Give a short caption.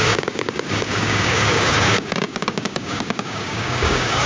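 Fireworks display: a rapid, dense string of bangs and crackles from many shells bursting in quick succession.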